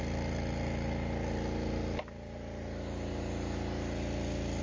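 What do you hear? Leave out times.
A brush fire truck's engine and water pump running loud and steady while the hose sprays.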